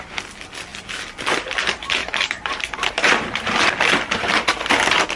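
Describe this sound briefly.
Plastic snack bags crinkling and crackling as they are handled and packed into cardboard boxes.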